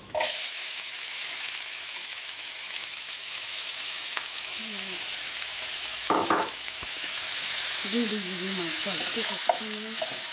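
Diced onions hitting a hot frying pan of melted fat start to sizzle suddenly about half a second in. They keep sizzling steadily while a wooden spatula stirs them.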